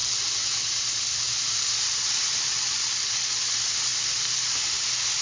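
Chicken skewers sizzling steadily on the hot cast-iron grate of a Lodge Sportsman's charcoal grill, an even high hiss.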